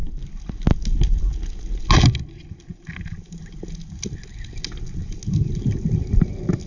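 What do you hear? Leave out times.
Underwater sound picked up by a camera in its waterproof housing: an uneven low rumble of water moving against it, with scattered sharp clicks and knocks.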